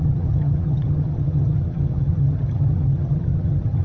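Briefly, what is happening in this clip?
Motor cruiser's engine running steadily as the boat moves along, a low, even drone.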